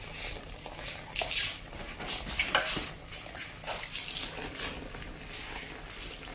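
Soft irregular squelching and scraping of wet sawdust-and-paper pulp being scooped and packed into a hand-lever briquette press, a few short rustles each second.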